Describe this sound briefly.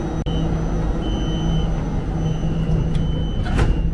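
Steady hum of a crowded MRT train standing at the platform with its doors open.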